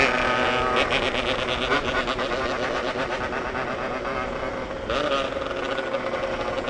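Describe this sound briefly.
Yamaha RX-King two-stroke single-cylinder motorcycle engine running on the move.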